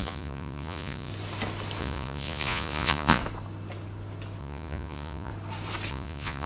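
Paper and banknotes being handled: light rustles and small clicks over a steady low electrical hum, with one sharper knock about three seconds in.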